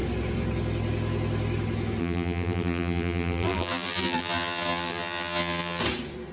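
Dodge Challenger's engine idling with a lumpy rhythm, then revved hard about three and a half seconds in for a couple of seconds before it drops back.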